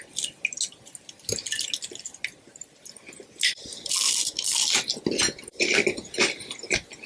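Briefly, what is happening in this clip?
Close-miked eating.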